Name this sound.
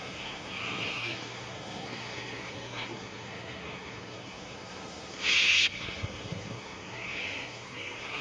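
wind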